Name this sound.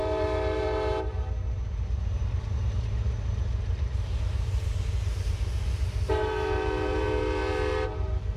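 freight train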